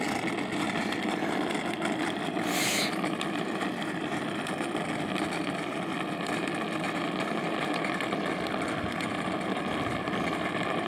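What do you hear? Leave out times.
Drift trikes rolling and sliding down asphalt: a steady rough rumble of hard plastic rear wheels on the road, with a faint wavering whine.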